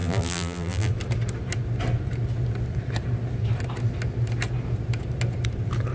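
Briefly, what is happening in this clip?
Scattered small plastic clicks and taps as an HP laptop's motherboard is seated in its plastic base and its ribbon-cable connectors and plugs are fitted by hand, over a steady low hum.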